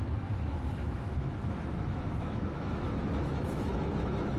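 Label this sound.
train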